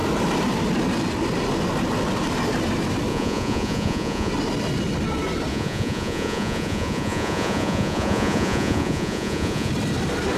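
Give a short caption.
Covered hopper and gondola cars of a freight train rolling steadily past, their steel wheels on the rails making a continuous loud noise.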